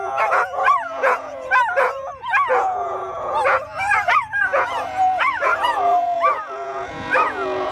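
Several poodles howling together in overlapping, wavering howls broken by yips, with no pause between them. Under the howling, a train horn holds steady tones and stops about three-quarters of the way through.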